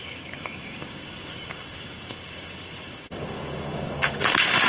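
Flintlock 20-gauge Tulle shotgun firing a single light shot load near the end: a short crack just ahead of the loud report, which then rings away over the next second.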